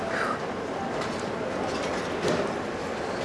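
Metal forks and spoons clicking lightly against a ceramic bowl as they dig into ramen: one sharper click shortly after the start, then a few fainter ones over quiet room tone.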